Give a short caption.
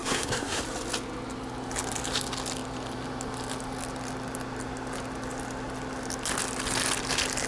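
Irregular crinkling and clicking of small parts and plastic packaging being handled, in scattered clusters, over the steady hum of a running fume extractor fan.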